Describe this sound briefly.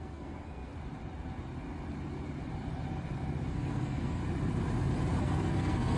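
A Class 66 diesel-electric locomotive.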